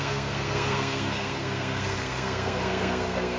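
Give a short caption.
AgustaWestland AW109 twin-turbine helicopter running on the ground with its main rotor turning: a steady, loud rotor thrum with a thin high turbine whine over it.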